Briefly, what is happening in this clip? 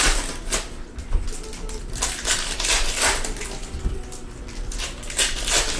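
Panini Contenders football card packs being torn open and their wrappers crinkled.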